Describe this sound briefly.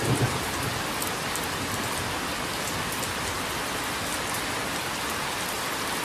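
Steady rain with thunder.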